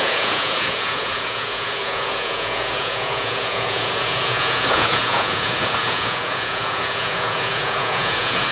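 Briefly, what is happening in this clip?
Handheld hair dryer blowing hair, a steady rush of air with small dips in level as it is moved around the head.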